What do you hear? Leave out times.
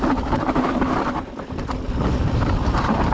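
Wind rushing over the camera microphone and knobbly tyres rolling over a dirt and gravel trail as a mountain bike rides fast downhill. The loud rushing noise drops briefly several times.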